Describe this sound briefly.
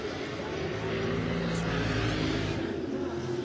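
A field of Limited Late Model stock cars racing around a short oval at full throttle.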